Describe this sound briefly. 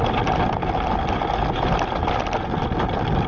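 A Bullitt cargo bike with a Shimano E6000 mid-drive motor riding over a rough gravel track: continuous rattling and crunching from the frame and tyres, with a steady mechanical whir underneath.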